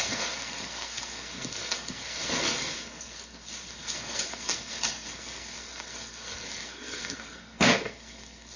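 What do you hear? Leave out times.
Clear plastic wrapping rustling and crinkling in bursts as it is pulled off a large doll.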